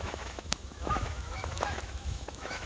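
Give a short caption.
A flock of geese floating on the river, honking over and over in short, arching calls, over a low rumble.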